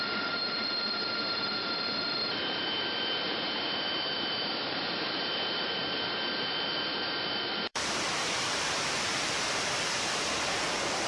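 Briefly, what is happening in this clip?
AV-8B Harrier's Pegasus turbofan engine running at high power on deck with a steady high whine over a rush of jet noise.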